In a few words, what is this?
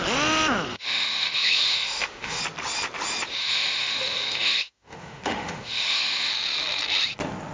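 ratchet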